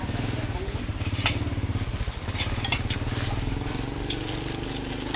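A small engine running steadily at idle, with a low pulsing hum, and now and then the light clink of a metal spoon and chopsticks against a ceramic bowl.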